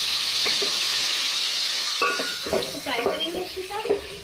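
Chopped tomatoes frying in hot oil with a loud sizzle that slowly fades as they settle. From about two seconds in, a wooden spoon stirs and scrapes against the metal pot with light knocks.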